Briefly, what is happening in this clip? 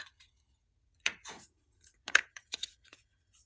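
Small plastic and clay craft pieces handled and set down.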